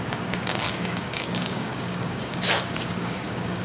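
Burlap ribbon rustling and crinkling in the hands as a bow is pinched and shaped: a quick run of short crinkles in the first two seconds, then one louder crinkle a little past halfway.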